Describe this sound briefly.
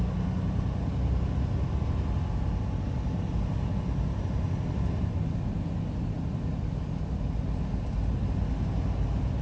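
Semi-truck cruising on the freeway, heard from inside the cab: a steady diesel engine drone mixed with road and tyre noise.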